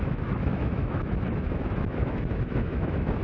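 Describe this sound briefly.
Onboard a Kawasaki Z750S at road speed: steady wind rush on the microphone with the motorcycle's inline-four engine running underneath.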